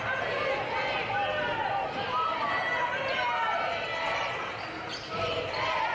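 A basketball being dribbled on a hardwood court, under a background of indistinct voices from players and spectators in the gym.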